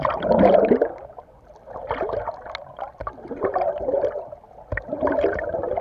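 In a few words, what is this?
water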